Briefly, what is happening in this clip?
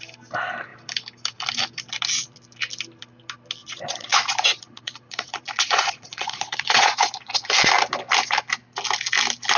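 A pack of 2005-06 Upper Deck basketball cards being torn open, its wrapper crinkled in the hands and the cards handled.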